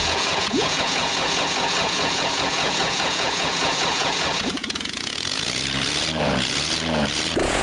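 Ford engine running with its exhaust manifold removed, each firing pulse cracking straight out of the open exhaust ports in a rapid, harsh rattle. In the second half the revs rise and fall a few times.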